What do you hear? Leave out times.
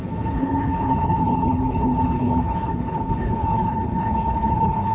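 Inside a Kawasaki C151 subway car running through a tunnel: a steady rumble of wheels on rails under a high whine held at one pitch.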